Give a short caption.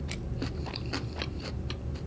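A person chewing a mouthful of pizza, with soft, irregular mouth clicks and smacks.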